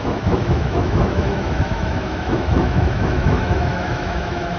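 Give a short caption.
Keihin-Tohoku line E233-series electric train pulling into the platform.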